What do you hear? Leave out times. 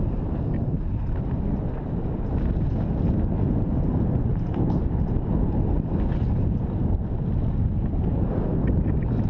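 Wind buffeting the microphone of a mountain-bike action camera, mixed with the rumble of tyres over a dry dirt trail on a downhill run.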